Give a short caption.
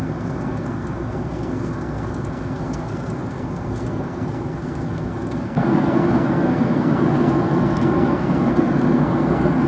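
Steady in-cabin drone of a Boeing 737-8 MAX in cruise, engine and airflow noise, with no break or change in pitch.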